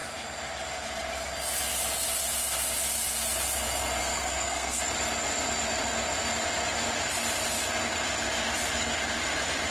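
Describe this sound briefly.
Norfolk Southern freight train with two diesel locomotives approaching and passing, growing steadily louder.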